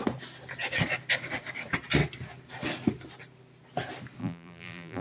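Husky puppy and an older dog play-wrestling: faint panting with scattered short scuffling clicks, and a brief lull just before three and a half seconds in.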